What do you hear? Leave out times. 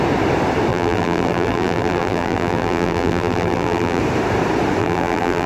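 Ocean surf breaking on a sandy beach, a steady, even roar with no letup.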